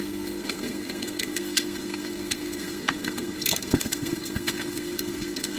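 Light clicks and taps of a partly disassembled Canon A-1 35mm camera body being handled and turned over by hand. The loudest knock comes about three and a half seconds in, over a steady low hum.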